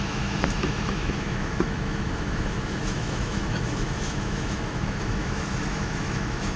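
Steady rumble and hiss of a Boeing 787-9's cabin on the ground before takeoff, with a few faint clicks in the first two seconds.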